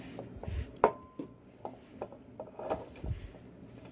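3D-printed plastic parts rubbing and clicking as they are turned and fitted together by hand, with scattered light knocks; a sharper knock about half a second in rings briefly.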